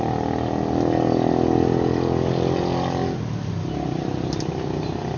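A small motor running with a steady low drone; it drops slightly in level and changes tone a little past the middle. A pair of sharp clicks comes near the end.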